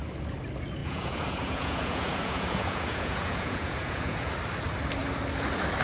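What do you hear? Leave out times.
Small lake waves washing steadily onto a pebble shore, with wind rumbling on the microphone.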